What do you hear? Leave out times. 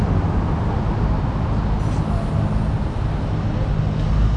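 Steady city street traffic noise, vehicles running past with a strong low rumble.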